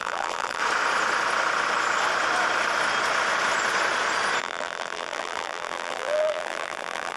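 Vehicle engine running steadily, with voices mixed in and a short rising-and-falling call about six seconds in.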